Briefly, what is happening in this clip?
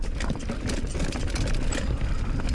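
Mountain bike rolling fast down a rocky trail: wind buffeting the microphone as a steady low rumble, with frequent sharp clicks and rattles from the tyres striking stones and the bike shaking over the ground.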